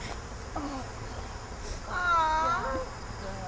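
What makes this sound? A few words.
voice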